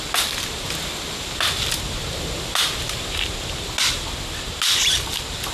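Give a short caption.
Wood being worked by hand.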